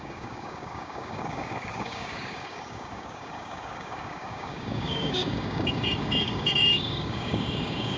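Busy town road traffic, with motorcycles and cars passing. It grows louder about four and a half seconds in, and a run of short horn toots sounds over the last few seconds.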